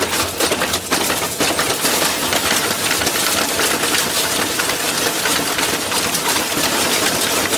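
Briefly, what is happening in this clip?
A washing machine being run to destruction.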